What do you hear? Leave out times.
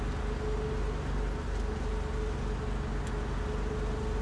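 Boat engine running steadily at an even speed: a loud constant drone with a steady hum.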